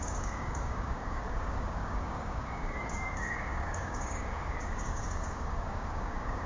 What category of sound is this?
Soundscapes > Nature